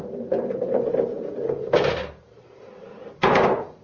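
A 2 1/16-inch snooker ball running through the ball-return runs of a UK pool table: a knock as it enters, a rolling rumble, another knock about two seconds in, then a loud clack near the end as it drops into the ball compartment. It passes through freely.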